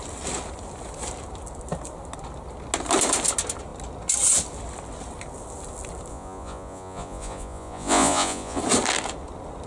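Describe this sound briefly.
Shovel scooping compost out of a bag and tipping it into plastic buckets: irregular scrapes and soft thuds of soil, in a string of bursts with short pauses between.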